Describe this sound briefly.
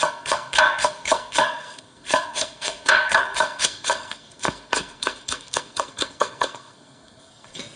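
Chef's knife slicing a large Korean green onion (daepa) on a wooden cutting board.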